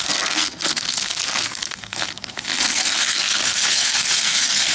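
Plastic packet of dry feeder groundbait crinkling and rustling as it is handled, then a steady rushing hiss from about three seconds in as the dry mix pours out.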